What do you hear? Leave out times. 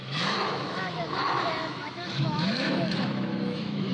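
Sports car engines revving and accelerating as cars pull away, in several loud bursts of rising and falling pitch, with people talking nearby.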